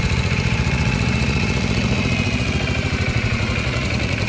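Yanmar SS80 single-cylinder diesel engine idling steadily with a regular, even firing beat and a faint whine over it. The owner says it runs very well and solidly.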